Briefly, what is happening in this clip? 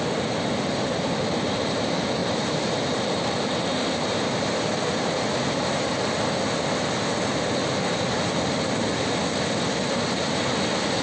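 Caspian Sea surf breaking on a sandy beach: a steady, unbroken roar from several lines of waves coming in together.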